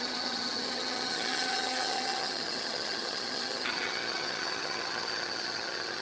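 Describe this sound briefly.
CNC router spindle running steadily as its bit mills a 3/16-inch aluminium sheet: a steady whine over a cutting hiss.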